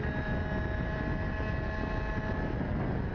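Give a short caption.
Rotax Max 125 cc single-cylinder two-stroke kart engine at racing speed, heard onboard. Its pitch climbs as it pulls.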